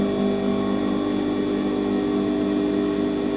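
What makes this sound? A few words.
sewing machine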